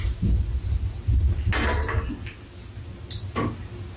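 A metal fork clinking and scraping in a frying pan as food is scooped up, a few sharp clicks about a second or two apart.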